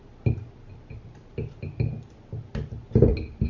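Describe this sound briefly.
Irregular clinks and knocks from handling the steel-laminated stator of a Ninebot Mini Pro hub motor, some with a short metallic ring.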